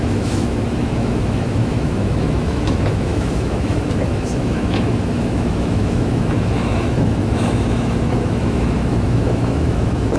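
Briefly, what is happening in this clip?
Steady low rumbling noise with a faint steady hum under it, and a few light clicks.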